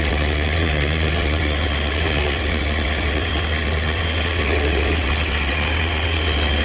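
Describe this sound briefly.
Electric polisher spinning a buffing pad against a plastic headlight lens, its motor running at one steady speed with a high whine.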